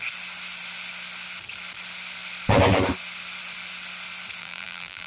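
Steady static-like hiss with a faint low hum under it, broken about two and a half seconds in by a short whoosh lasting half a second.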